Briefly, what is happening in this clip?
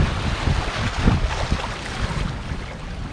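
Wind buffeting the microphone over the rush and slap of choppy water along a sailboat's hull under sail.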